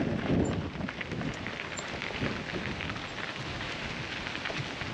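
Bicycle tyres rolling over a loose gravel path: a steady crackle and crunch of small stones. Wind buffets the microphone in the first second or so.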